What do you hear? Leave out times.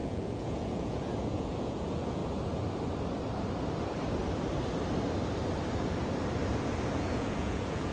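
Ocean surf.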